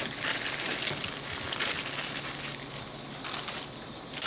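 Clear plastic zip-top bag crinkling as it is handled, with irregular crackles and one louder crinkle near the end.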